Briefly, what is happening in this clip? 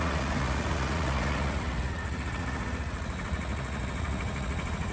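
Ford 1500 compact tractor's three-cylinder diesel engine running.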